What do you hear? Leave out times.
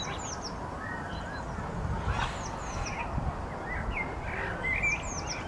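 Outdoor birdsong: many small birds chirping in short, high, falling notes over a steady background hiss.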